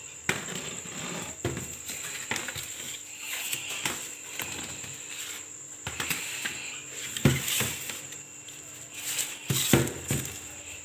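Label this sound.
plastic crate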